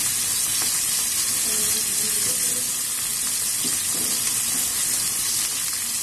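Dried fish frying in shallow oil in a pan over a low flame: a steady high sizzle, with a few faint clinks as a fork moves the pieces around.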